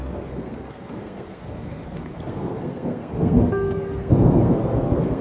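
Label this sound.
thunderstorm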